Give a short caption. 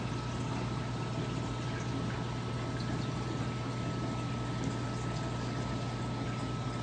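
Reef aquariums' water circulation: a steady trickle and splash of running water over a low, even pump hum.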